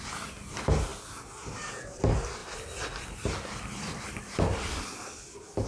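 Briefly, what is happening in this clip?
Whiteboard eraser wiping marker writing off a whiteboard in uneven strokes, with irregular short knocks.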